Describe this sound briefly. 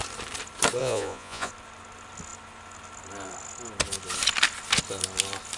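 Indistinct voice in several short bursts, mixed with crinkling and sharp clicking handling noises, over quiet room tone.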